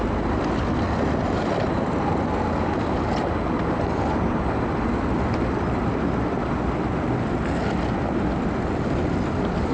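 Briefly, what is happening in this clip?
Steady outdoor rumble, mostly wind buffeting the microphone, with a few faint clicks scattered through it.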